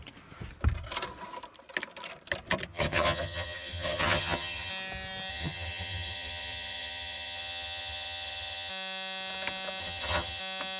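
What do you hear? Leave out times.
Knocks and clicks of someone settling into a pickup cab.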